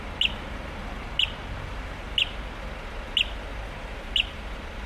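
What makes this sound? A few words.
traffic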